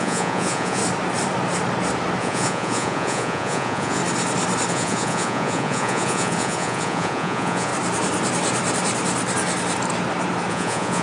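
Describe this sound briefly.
Pencil point scratching across drawing paper in quick, even back-and-forth hatching strokes as a circle is shaded, with a couple of short pauses. A steady low hum runs underneath.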